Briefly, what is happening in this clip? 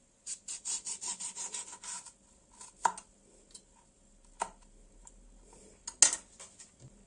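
Small kitchen knife sawing through a lemon onto a plastic cutting board, cutting thin slices in runs of quick back-and-forth strokes with short pauses between slices.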